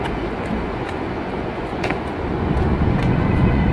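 Outdoor traffic rumble that grows louder in the second half, with one sharp knock about two seconds in.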